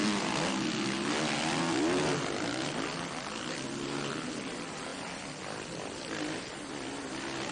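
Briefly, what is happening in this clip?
Four-stroke motocross race bike engines revving hard, the pitch rising and falling as the riders work the throttle through corners and jumps.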